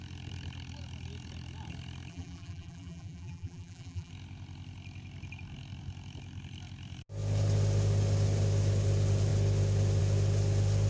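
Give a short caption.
Wheat threshing machine running at a steady speed, an even engine-like drone with a constant pitch.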